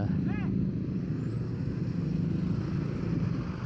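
A Hino dump truck's diesel engine running steadily as the truck passes close by.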